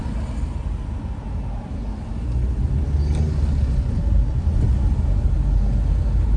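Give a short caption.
A car driving.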